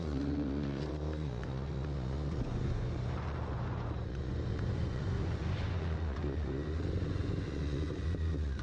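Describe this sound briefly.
Motorcycle engine running under way.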